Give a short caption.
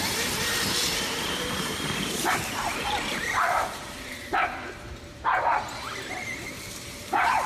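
Electric RC cars' brushless motors whining.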